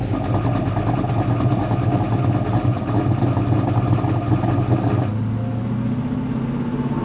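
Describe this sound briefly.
Blueprint Engines 7.0-litre stroked LS3 V8 with fuel injection idling steadily, heard first at the engine bay.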